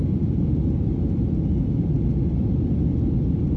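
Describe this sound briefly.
Steady low cabin rumble of a Boeing 737-900 in its climb after takeoff, heard inside the cabin over the wing: the drone of its CFM56-7B turbofan engines mixed with airflow noise.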